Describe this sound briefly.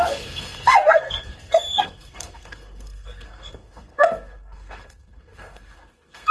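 A dog whining and barking at intervals.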